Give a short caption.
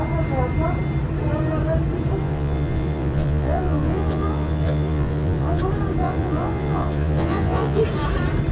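Indistinct voices talking in the background over a steady low machine hum.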